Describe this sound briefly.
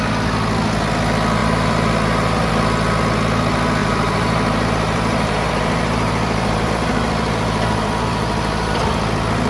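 County 764 tractor's diesel engine running steadily at working revs, heard from the open driver's seat.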